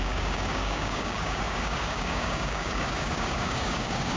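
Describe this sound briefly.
Heavy rain falling steadily while vehicles drive through deep floodwater, their wheels churning and splashing the water.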